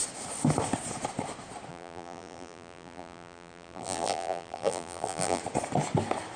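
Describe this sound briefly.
Unboxing a small cardboard gift box by hand: scraping and rustling as the box is turned and slid open.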